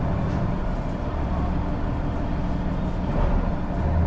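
Diesel railcar engine running with a steady deep drone, heard from inside the carriage as the train moves.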